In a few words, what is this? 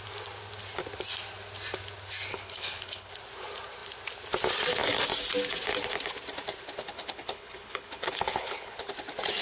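scratching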